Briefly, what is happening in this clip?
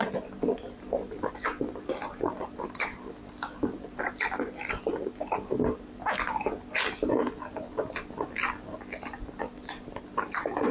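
Close-miked mouth sounds of a man eating crispy smashed fried chicken and spicy instant noodles: steady open-mouthed chewing with frequent wet lip smacks, sharp clicks and occasional crunches. A faint steady hum runs underneath.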